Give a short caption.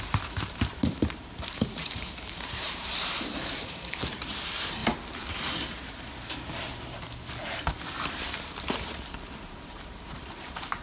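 Pomeranian puppy moving about on an artificial-grass mat: faint taps and scrapes of small paws and claws.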